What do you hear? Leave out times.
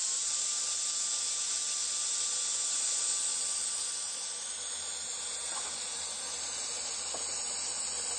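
Steady, loud steam hiss from the live-steam Aster FEF 4-8-4's miniature steam turbine generator and its control valve.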